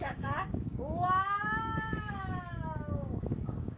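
A high-pitched voice lets out a few short syllables, then one long drawn-out call of about two seconds that rises and then falls in pitch. Low rumbling handling noise runs underneath.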